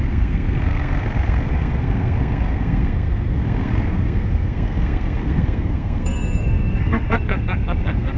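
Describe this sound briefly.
Harley-Davidson Dyna Low Rider's V-twin engine running at cruising speed, heard under a heavy, steady rumble of wind on the microphone.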